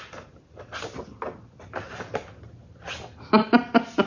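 A plastic paper punch and a stamped cardstock card being handled, giving soft rustles and light clicks, with a short run of pitched, voice-like sounds about three and a half seconds in.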